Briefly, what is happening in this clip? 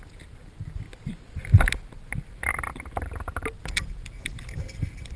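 Freediver's underwater camera audio: a few muffled knocks and bumps.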